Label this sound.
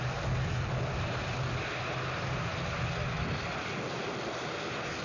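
jet engine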